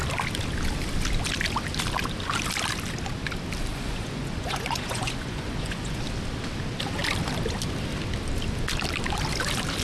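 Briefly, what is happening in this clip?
Hands swishing and scrubbing ti leaves in shallow tide-pool water: irregular small splashes and drips, over a steady low rumble.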